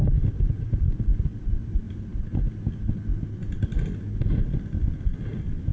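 A low, uneven rumble.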